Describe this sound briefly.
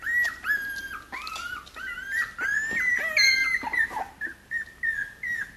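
Shiba Inu puppy whimpering: one long falling whine early, a few more.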